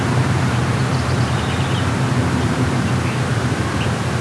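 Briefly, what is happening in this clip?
A steady low rumble, with a few short, faint bird chirps over it.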